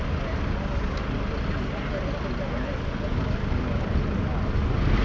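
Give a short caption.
Steady drone of idling fire-engine and emergency-vehicle engines.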